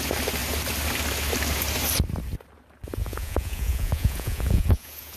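Heavy rain pouring down on open water and an open boat, loudest in the first half. The sound cuts out for a moment about two and a half seconds in, then the rain goes on with scattered knocks.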